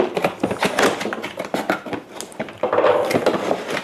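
Cardboard retail box being cut and pulled open: packing tape slit, then the flaps scraping and rustling as they are pried apart, in an irregular run of scrapes and light knocks.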